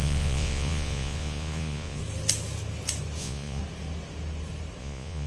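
A steady low rumble, with two short sharp snips of hair-cutting scissors about two and a half seconds in, half a second apart.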